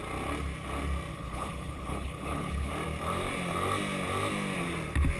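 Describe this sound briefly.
Honda ATC200 three-wheeler's single-cylinder four-stroke engine, heard from a camera mounted on the machine, revving up and easing off again and again while riding across rough grass. Sharp knocks and low thumps from bumps jolting the mount come through the engine noise.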